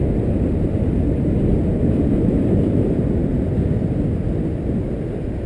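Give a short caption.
Wind rushing over the camera microphone.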